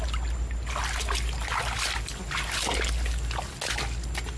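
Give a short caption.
Bare feet wading through shallow muddy creek water.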